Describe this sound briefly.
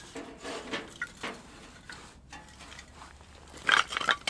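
Split firewood pieces knocking and clattering against each other as they are pulled by hand from a stacked pile, in scattered clusters.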